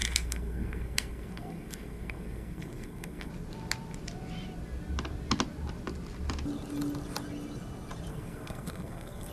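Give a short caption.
Scattered small clicks and taps of hands working plastic parts inside an open laptop as its battery is being taken out, with a faint low hum coming and going.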